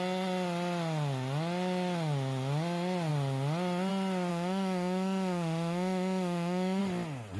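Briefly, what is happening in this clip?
Stihl MS 400 C two-stroke chainsaw at full throttle cutting through a log, its engine pitch wavering as the chain loads up in the wood.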